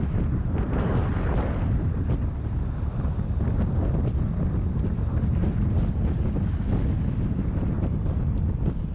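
Wind rushing and buffeting over the microphone of a moving motorcycle, with the Honda XRV 750's V-twin engine running beneath it.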